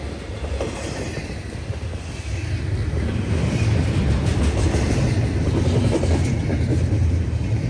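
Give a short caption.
A Norfolk Southern intermodal freight train's double-stack container well cars rolling past, a loud steady rumble with the repeated clack of wheels over the rail joints.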